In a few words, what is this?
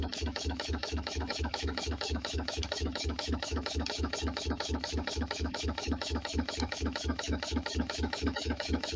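Stirling engine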